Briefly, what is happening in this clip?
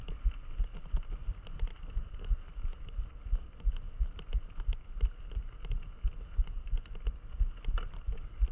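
Mountain bike ride recorded close to the bike: a steady low rumble of dense bumps and knocks from the bike over rough trail, with wind buffeting the microphone.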